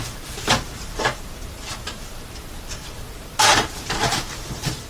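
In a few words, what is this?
garage door opener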